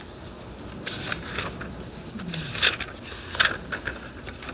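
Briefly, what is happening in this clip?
Paper pages rustling and being turned, in several short papery swishes.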